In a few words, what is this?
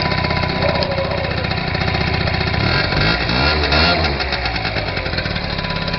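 scooter engine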